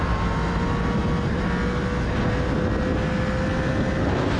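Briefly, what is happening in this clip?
Yamaha FZ-10 motorcycle's crossplane inline-four running at road speed, its engine note rising slowly as it gently accelerates, with wind rushing over the microphone.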